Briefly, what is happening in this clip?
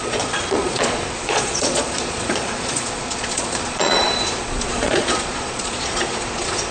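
Irregular light clicks and knocks of hands working a drive belt off an engine's pulleys.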